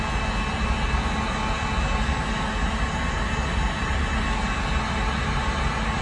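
Electric heat gun running steadily: a rush of blown air with a thin, steady high whine from its fan, heating a trimmed, partly lifted adhesive grip wrap so that it bonds back down.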